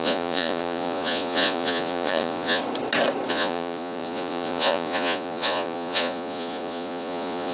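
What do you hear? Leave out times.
Chopped garlic sizzling in hot oil in a large dark pan, with a spatula stirring and scraping against the pan in several spells of sharp clicks and taps. A steady hum runs underneath.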